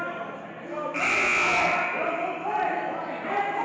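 Voices talking and calling out in a large, echoing gymnasium during a basketball game, with a loud, high-pitched burst lasting under a second a little over a second in.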